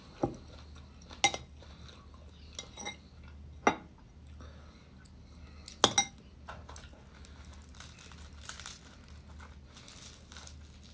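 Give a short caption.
Chewing a meal of rice and chicken, with scattered sharp clicks and knocks of a metal spoon on a ceramic bowl and plate.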